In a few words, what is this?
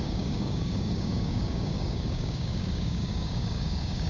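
zipline trolley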